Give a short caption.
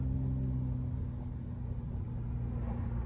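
A car driving along a road, with engine hum and tyre and road noise.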